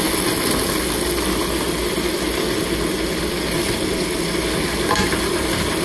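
Purple cabbage sautéing in a stainless steel skillet, a steady low sizzle, with two light knocks of a wooden spatula against the pan near the end.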